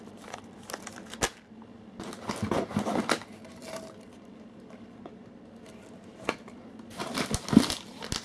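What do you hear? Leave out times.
A cardboard box being opened and rummaged through, with plastic food packages crinkling as they are lifted out. The rustling and crinkling comes in irregular bursts with short pauses between them.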